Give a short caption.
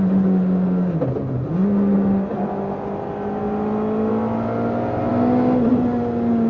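Suzuki Hayabusa inline-four motorcycle engine in an MK Indy sports car, heard from on board while driving. A steady engine note dips in pitch and climbs back a few times as the revs change.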